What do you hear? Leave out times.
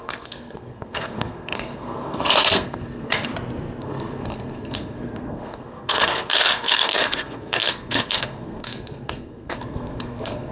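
Plastic LEGO pieces clicking and rattling as they are picked from loose parts and pressed onto the model: scattered sharp clicks.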